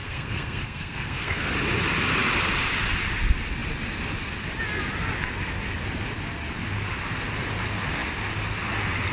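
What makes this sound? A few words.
sea waves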